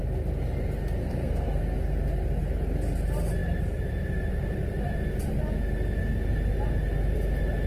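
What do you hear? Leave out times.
Paris Métro MP05 rubber-tyred metro train running through a tunnel, heard from inside the car: a steady rumble of running noise.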